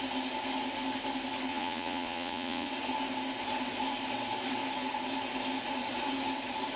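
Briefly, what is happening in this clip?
Built 302 Ford small-block V8 in a 1965 Mustang fastback idling steadily with the hood open, at an even pitch and level.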